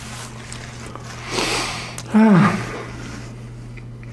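A man with his mouth full of burger takes a breath through his nose. Just after it comes a short, low voiced 'mm' hum that falls in pitch.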